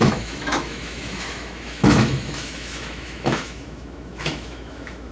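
A steel mid-tower PC case being handled and turned around on a table: a series of knocks and clunks, the loudest about two seconds in.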